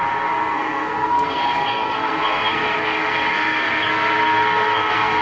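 Running sound of an approaching Lionel O scale model train, a steady hum of several held tones over a rolling noise, growing gradually louder, with a higher tone joining about a second in.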